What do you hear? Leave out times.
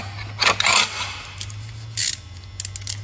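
Small clicks and knocks of a hand tool and metal parts being handled as a sensor is fitted to a carbon fiber intake pipe and its Allen bolt is snugged down, over a steady low hum.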